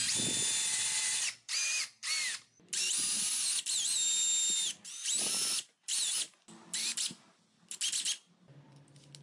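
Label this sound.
cordless drill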